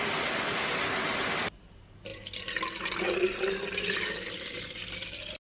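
Handheld shower head spraying water, a steady hiss that cuts off suddenly about one and a half seconds in. After a short pause, water splashes and bubbles in a clear plastic bottle, stopping abruptly near the end.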